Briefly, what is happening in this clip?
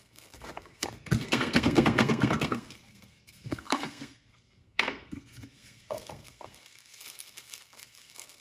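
Clear plastic bag crinkling and rustling as it is handled.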